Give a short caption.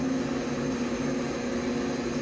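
Electric stand mixer running steadily, its beaters mixing cookie batter in a stainless steel bowl: an even motor hum.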